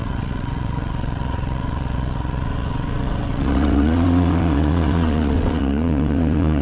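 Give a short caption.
Minsk X250 motorcycle's single-cylinder engine running on the move, its pitch rising and falling with the throttle in two stretches.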